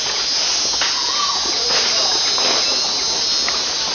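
Steady high-pitched insect chorus with a held whine, with scattered twig snaps and rustling of undergrowth.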